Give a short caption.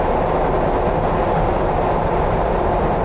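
SEPTA Broad Street Line subway car running at speed through the tunnel, heard from inside the car: a steady, unbroken noise of wheels on rails and car motion.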